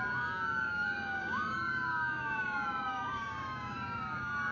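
Several emergency vehicle sirens wailing at once, their rising and falling sweeps overlapping, over a low rumble.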